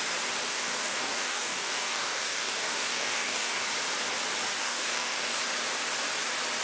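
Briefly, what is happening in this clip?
Steady rushing machine noise with a faint low hum, unchanging throughout.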